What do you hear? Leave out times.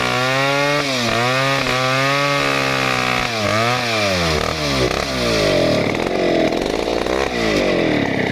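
Stihl 070 two-stroke chainsaw cutting through a log, running at high revs throughout.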